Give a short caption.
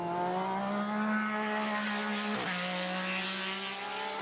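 Grand-Am sports-racing cars passing one after another at full throttle. Their engines climb in pitch and drop back at each upshift.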